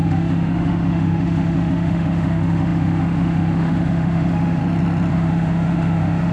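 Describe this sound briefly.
2010 Camaro's twin-turbocharged 3.6-litre LLT V6 idling steadily, an even hum that never changes pitch.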